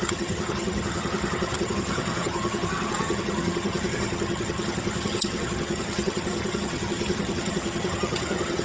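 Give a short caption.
Steady low droning hum.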